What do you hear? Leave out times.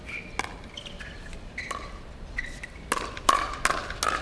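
Pickleball paddles hitting the hard plastic ball in a rally.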